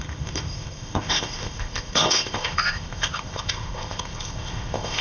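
Irregular clicks and light metallic clinks of a ratchet, socket and oil-filter cap wrench being handled and fitted, with one sharper clink about two seconds in.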